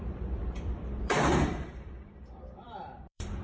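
A single gunshot about a second in, a sharp crack with a short echoing tail inside an indoor range, over a steady low hum. Near the end the sound drops out for a moment.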